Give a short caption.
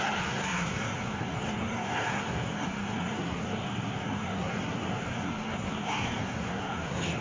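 Steady workshop background noise with a constant low hum and occasional faint clatter.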